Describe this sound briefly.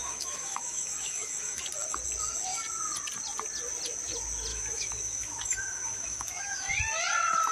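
Steady high-pitched insect drone.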